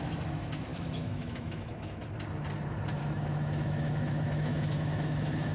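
Mack R model truck heard from inside the cab while driving on a gravel road: the engine runs steadily under load with road noise. It eases off briefly about half a second in, then comes back stronger and steady, with light rattling clicks in the cab.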